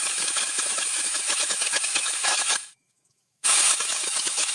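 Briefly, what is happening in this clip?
Electric angle grinder fitted with a chainsaw bar and chain, running at speed as the chain cuts into a tree log, with a steady hissing buzz.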